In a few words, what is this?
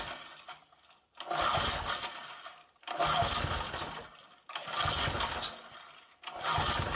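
pull-start engine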